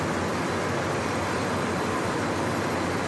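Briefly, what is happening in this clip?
Belt-driven cotton roller gins running, a steady dense mechanical noise from their rollers, electric motors and belts, unchanging throughout.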